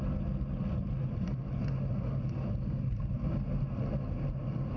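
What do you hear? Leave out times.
Steady loud wind rush over a bicycle-mounted action camera's microphone while riding at race speed, with a few brief knocks from the bike and road.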